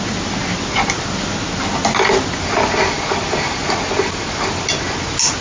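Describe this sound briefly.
Lathe power-feed and auto cut-off mechanism clicking and ticking: a scattered series of sharp mechanical clicks.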